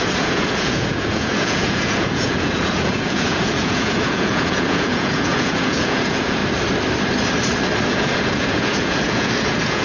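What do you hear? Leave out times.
A long freight train of railway tank cars rolling past close by: a steady rumble of steel wheels on rail with repeated clacks as the wheelsets cross rail joints.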